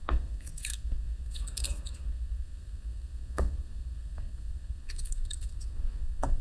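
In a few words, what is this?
computer clicks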